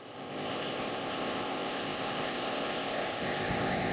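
Steady rushing noise of jet aircraft in flight, swelling up over the first second and then holding level.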